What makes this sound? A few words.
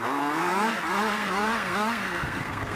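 RC car engine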